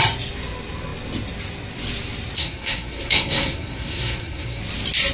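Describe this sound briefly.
Small fish being scaled and cleaned by hand against a curved metal fish-cutting blade.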